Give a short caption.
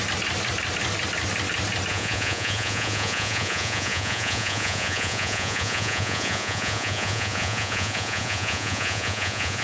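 Tractor engine running steadily with a rapid, even knocking beat as it tows a reaper-binder.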